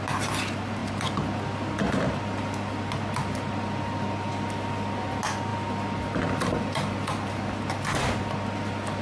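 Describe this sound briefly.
Metal spoon scraping and knocking against a metal frying pan while stirring a thick spinach curry, in scattered strokes.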